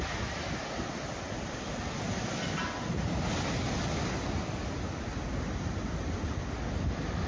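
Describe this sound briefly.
Storm surf: heavy waves breaking and washing up the beach, with strong wind buffeting the microphone.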